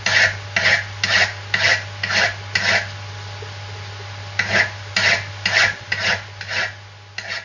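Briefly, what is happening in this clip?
Hand file rasping across the hardened steel of a Lister D crankshaft held in a vise, taking off burrs.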